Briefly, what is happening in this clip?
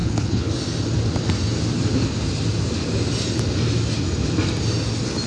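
CSX freight train's cars, mostly flatcars loaded with bundled lumber, rolling past on the rails.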